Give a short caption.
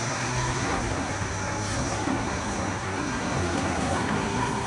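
City street traffic noise: engine hum from a city bus moving off down the street and from cars driving past, steady throughout.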